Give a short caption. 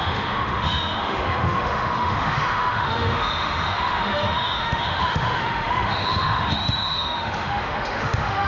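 Volleyball match in a gym: a steady din of many voices, with frequent thuds of balls being hit and bouncing on the court.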